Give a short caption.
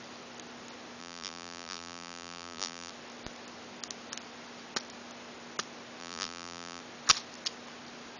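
Budgerigar eating seeds inside a paper cup: irregular sharp clicks and taps of its beak cracking seeds and knocking the cup, a few of them louder.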